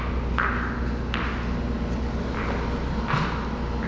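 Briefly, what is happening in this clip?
Spiked shoes and a squeegee working through a wet epoxy floor coating.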